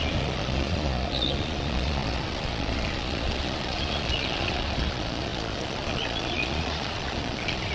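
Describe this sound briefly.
Steady noise of flowing floodwater, with a low rumble underneath and a few faint high chirps scattered through it.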